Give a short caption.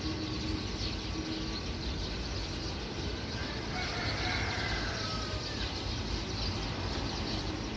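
Wild drongo calling from its perch.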